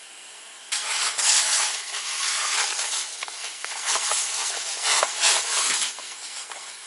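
Rustling of chest waders and clothing with small clicks and knocks as a shotgun cartridge belt is wrapped around the waist and fastened. It starts about a second in and eases off after about six seconds.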